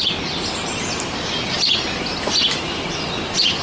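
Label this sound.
bird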